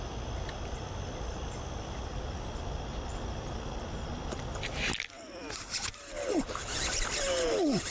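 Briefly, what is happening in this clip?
Steady low outdoor noise.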